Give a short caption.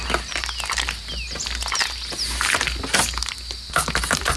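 Paper crafting sounds.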